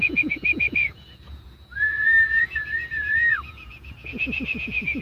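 A person whistling one held note for about a second and a half, with a short dip in pitch in the middle. Before and after it comes a rapid pulsing call, about nine pulses a second.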